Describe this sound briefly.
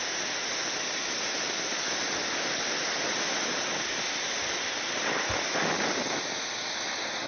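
World Class Tropical Fantasy firework fountain burning: a steady, loud hiss of spraying sparks with a few scattered crackles.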